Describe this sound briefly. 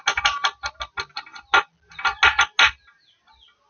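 Sharp metal clicks and taps as new release fingers, pins and lock clips are fitted into a Mahindra Arjun 555 tractor's clutch pressure-plate cover.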